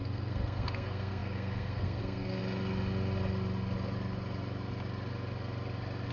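Steady low mechanical hum of a running motor, unchanging throughout, with a single sharp click about half a second in.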